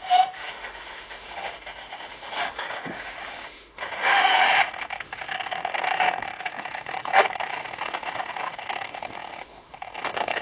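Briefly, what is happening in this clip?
Rustling and scraping as a person moves about and handles objects.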